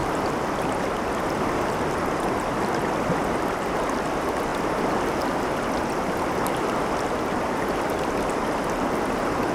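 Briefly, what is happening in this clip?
A shallow, rocky stream flowing over and around stones, a steady rush of water with no breaks.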